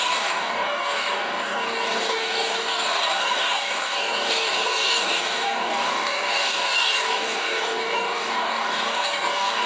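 A hand-held turning chisel cutting a spinning teak table-leg blank on a wood lathe: a steady scraping hiss of wood being shaved, over the lathe running.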